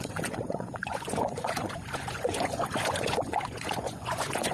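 Muddy water sloshing and splashing irregularly in a plastic tub as a hand swishes and scrubs a plastic toy in it.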